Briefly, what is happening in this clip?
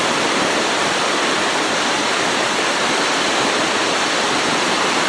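Ocean surf washing onto a sandy beach: a steady rush of noise that rises and falls gently with the waves.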